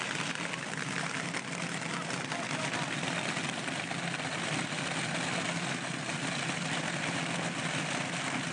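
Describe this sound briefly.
Several nostalgia front-engine dragsters idling together with open headers.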